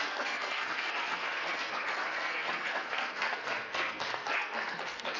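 Audience applauding, breaking out all at once into dense, steady clapping.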